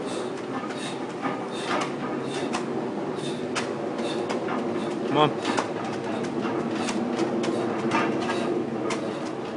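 Irregular metallic clinking and rattling from a 240 kg loaded strongwoman yoke, its weight plates and steel frame shifting with each short step of a heavy yoke walk.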